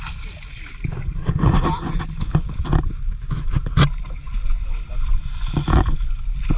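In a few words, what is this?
water splashing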